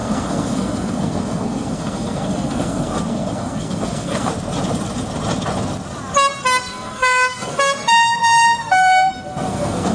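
Small narrow-gauge mine locomotive running as it pulls its mine cars around a curve; about six seconds in its horn sounds a quick run of about eight short toots at changing pitches, like a little tune, before the running noise returns.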